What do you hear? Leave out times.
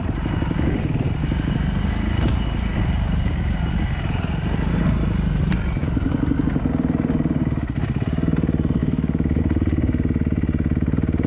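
Dirt bike engine running on a rough trail, its pitch rising and falling as the throttle is opened and closed.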